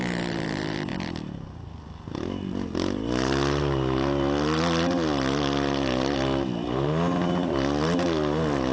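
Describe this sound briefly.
Motocross bike engine heard up close from the bike, revving up and down as the rider accelerates and shifts through the gears, with three brief drops in revs where the throttle is rolled off.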